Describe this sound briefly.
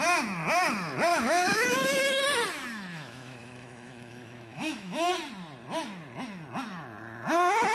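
Traxxas Revo 3.3 nitro RC monster truck's small two-stroke glow-fuel engine revving in about eight bursts, the pitch climbing and falling with each squeeze of the throttle and dropping back to a lower, quieter running note between them.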